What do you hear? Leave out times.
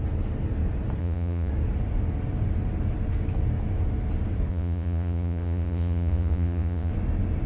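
Airliner turbofan engines running at takeoff power: a steady, loud low rumble with a steady whine laid over it.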